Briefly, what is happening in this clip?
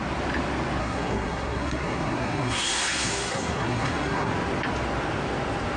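Steady street-traffic rumble.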